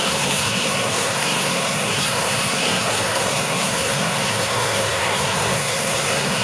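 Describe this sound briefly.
Small engines running throughout: a steady engine drone under a chainsaw revving up and down as it cuts.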